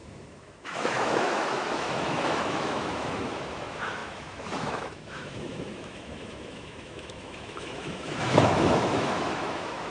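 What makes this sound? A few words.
surf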